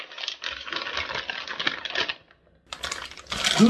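Plastic wrapping crinkling as it is handled, a dense run of small crackles. After a short pause near the end comes a brief vocal sound and a knock, the loudest part.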